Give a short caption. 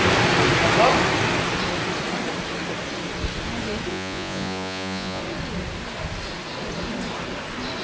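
Outdoor trackside background noise.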